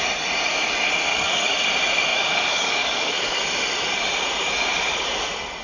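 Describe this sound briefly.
Piranha PVC 4005 handheld car vacuum, powered from the cigarette-lighter socket, running with a steady whirring whine while it sucks debris from the floor carpet.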